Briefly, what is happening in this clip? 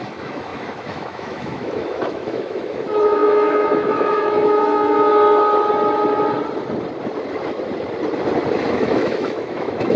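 Passenger train running along the track, heard from an open coach window as a steady wheel-and-rail rumble with wind.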